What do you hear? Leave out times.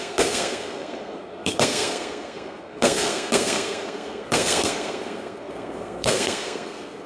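Aerial fireworks bursting one after another.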